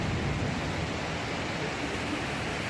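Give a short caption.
Heavy thunderstorm rain pouring down, a steady dense hiss without a break.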